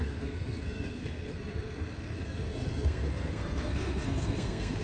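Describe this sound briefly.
Double-stack intermodal container train rolling past, a steady rumble of steel wheels on the rails with some clickety-clack from the cars.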